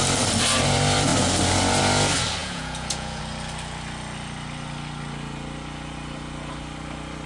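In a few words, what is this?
engine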